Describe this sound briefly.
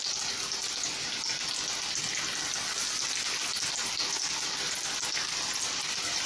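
Breaded cabbage-and-mushroom cutlets frying in hot oil in a frying pan: a faint, steady sizzle full of small crackling pops.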